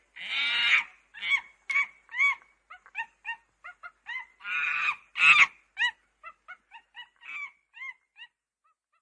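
Monkey calls: a quick run of short, high squeaks that rise and fall in pitch, broken twice by longer harsh screeches, thinning out and stopping about eight and a half seconds in.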